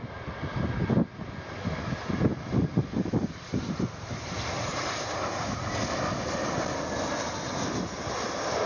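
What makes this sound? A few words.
jet airliner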